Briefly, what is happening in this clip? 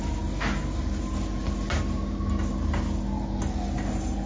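Silicone spatula scraping and knocking against a stainless steel bowl while stirring a dry flour-and-ghee cookie mixture, with several short sharp knocks spread through. A steady low hum underneath.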